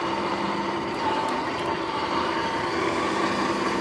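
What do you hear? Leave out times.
Sur-Ron X electric dirt bike's motor and drivetrain whining as it rides along, a two-note whine that creeps slowly up in pitch as it gathers speed.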